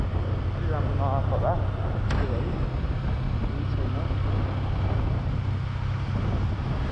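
Motorcycle engine running steadily in fourth gear while riding, under a haze of wind and road noise on the rider's microphone.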